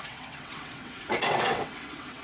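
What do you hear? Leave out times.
Kitchen faucet running steadily into a sink as dishes are washed by hand, with a few sharp clinks and clatters of dishware.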